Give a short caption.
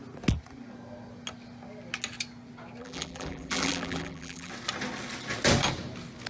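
Handling of a quarter candy vending machine's metal dispensing chute and flap.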